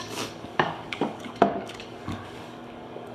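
Tableware knocking and clinking on a tabletop: several sharp knocks in the first half, the loudest about one and a half seconds in, then it settles to a low room hum.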